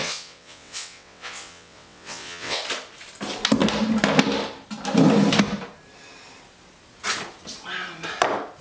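Hair tools and their cords being handled and set into an open wooden vanity drawer: scattered knocks, clicks and rustles, busiest in the middle.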